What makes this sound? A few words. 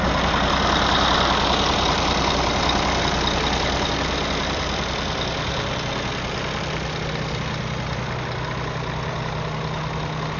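truck engine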